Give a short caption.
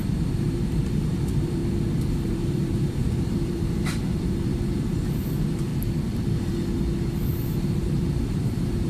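Cabin noise inside an Airbus A320-200 taxiing before takeoff.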